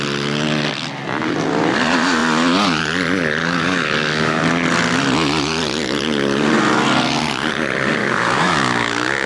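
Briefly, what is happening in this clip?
Motocross motorcycle engines racing, their pitch rising and falling again and again as the riders open and close the throttle and shift, with more than one bike often heard at once.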